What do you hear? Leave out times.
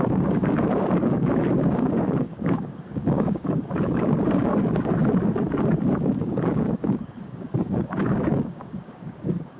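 Wind buffeting the microphone in gusts, with brief lulls between them.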